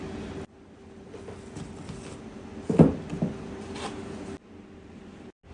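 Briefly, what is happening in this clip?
Sourdough dough and a glass loaf pan handled on a wooden countertop.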